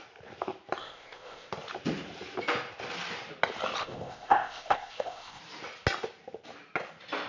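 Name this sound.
spoon and bowl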